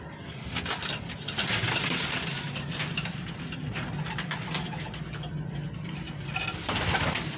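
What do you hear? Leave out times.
Domestic pigeons cooing in a loft.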